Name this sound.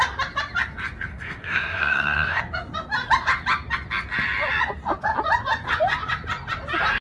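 laughter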